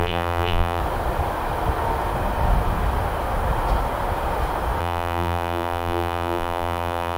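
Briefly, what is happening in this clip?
Long-eared owl calling: a run of soft, low hoo-hoo hoots.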